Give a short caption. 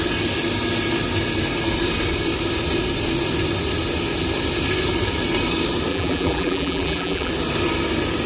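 Steady hiss with a faint hum from chicken cooking in an oven.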